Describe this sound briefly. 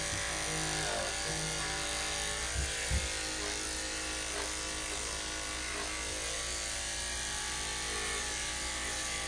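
Electric dog grooming clippers with a #5 blade running with a steady hum.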